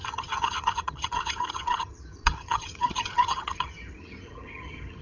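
Metal spoon stirring and scraping against the sides of a glass measuring cup, mixing drops of black colorant into liquid plastisol: quick repeated scrapes with clinks, a short pause with one sharp clink, another spell of stirring, then it stops about four seconds in.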